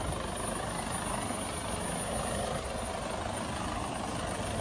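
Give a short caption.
Helicopter's rotor and turbine running steadily as it comes in low and sets down on a superyacht's bow helipad.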